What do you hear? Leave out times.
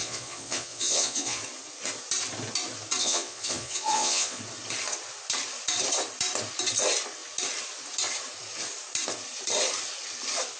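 Chopped vegetables sizzling in oil in a pressure cooker while a metal slotted spoon stirs them, scraping and clinking against the pot.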